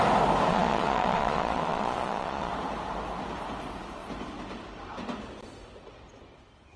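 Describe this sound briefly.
A Tobu 20400-series electric commuter train running along the platform past the microphone.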